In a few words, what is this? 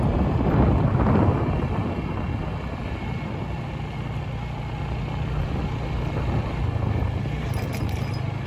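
vehicle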